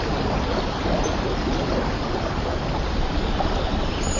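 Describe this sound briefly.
Steady running water, like a stream or fountain.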